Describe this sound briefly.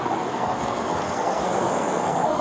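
Steady road noise from passing traffic at a busy intersection, picked up by a body camera's microphone.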